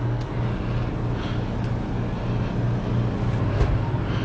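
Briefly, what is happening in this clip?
A machine's steady low hum, with scattered short clicks and knocks from handling steel hotel pans of braised beef on a steel counter.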